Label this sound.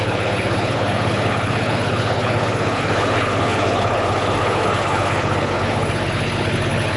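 tractor engine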